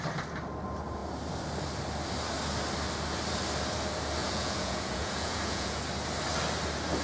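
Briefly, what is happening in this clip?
Great Western pannier tank locomotive 6430 and its auto coach passing, with sharp clicks of wheels over rail joints and steam exhaust.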